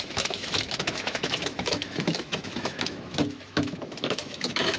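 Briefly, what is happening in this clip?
Irregular knocks, taps and clatter on a small fibreglass fishing boat as a smoothhound is brought aboard and rods are moved about among the stainless rod holders.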